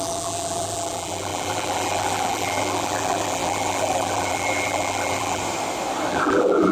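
RevAir reverse-air dryer running, its suction wand drawing a section of hair into the tube with a steady rushing of air, like a vacuum cleaner. The rush grows louder and rougher about six and a half seconds in.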